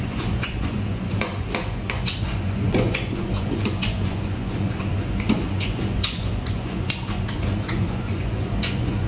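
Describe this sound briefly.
Close-miked eating sounds: chewing a spicy salmon and papaya salad.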